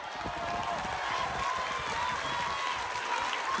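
A crowd applauding steadily, swelling slightly in the first second. A man's voice comes back in at the very end.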